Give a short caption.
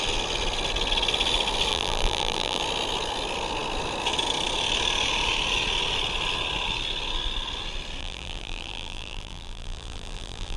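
Regner Vincent live steam garden-railway locomotive running under steam, with a steady hiss of steam over the rattle of the small train on the rails.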